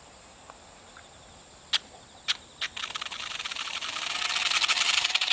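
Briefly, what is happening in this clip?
Small twin-motor foam RC plane touching down on an asphalt path: two sharp knocks.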